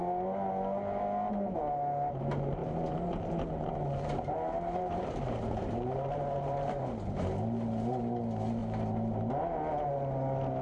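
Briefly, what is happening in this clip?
Opel Corsa A GSi competition car's four-cylinder engine driven hard, its pitch climbing and dropping again and again as it accelerates, shifts and slows.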